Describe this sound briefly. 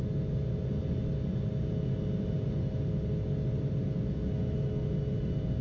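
Steady jet cabin noise inside an Embraer 175 in its climb after takeoff: the low rumble of the General Electric CF34-8E turbofans and the airflow.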